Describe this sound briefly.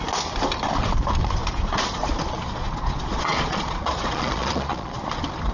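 Armoured fighters sparring.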